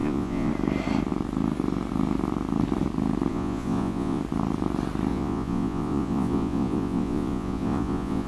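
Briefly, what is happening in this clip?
Kitten purring steadily and without a break while being stroked.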